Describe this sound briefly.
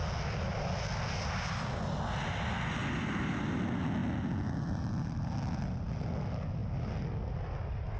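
F-16 fighter's Pratt & Whitney F100 turbofan at full afterburner on takeoff: a loud, continuous jet roar that holds steady as the jet accelerates and climbs away.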